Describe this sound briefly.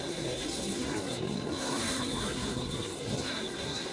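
Surf washing up the beach with wind buffeting the microphone: a steady rushing noise.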